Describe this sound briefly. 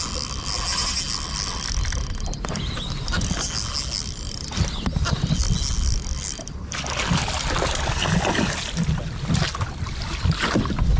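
Irregular clicks, knocks and rustling of fishing tackle and a freshly caught fish being handled in a boat, over a steady low rumble.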